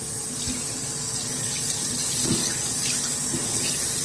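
Bathroom sink faucet running steadily, the stream splashing over hair held under it while a hand works the water through.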